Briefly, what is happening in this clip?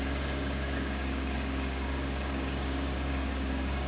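A Bobcat MT100 mini track loader's engine running at a steady speed as the machine drives up onto a trailer, with a constant low drone.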